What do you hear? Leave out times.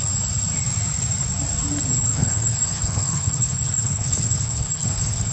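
Steady high-pitched drone of insects.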